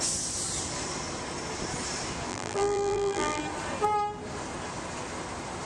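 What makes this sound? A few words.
train horn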